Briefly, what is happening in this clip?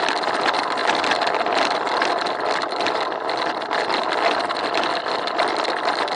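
Rolling bicycle's road noise and rattle carried through a handlebar-mounted action camera's waterproof housing.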